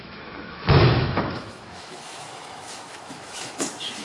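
Aikido students taking falls on the training mat: a loud thud of a body landing about a second in, and a smaller sharp slap near the end.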